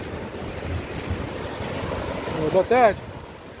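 Small surf waves breaking and washing up the sand in a steady rush, with wind buffeting the microphone. A voice calls out briefly near the end.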